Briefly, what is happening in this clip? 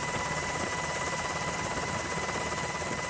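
Helicopter running steadily: an even rush of engine and rotor noise with several steady high whining tones.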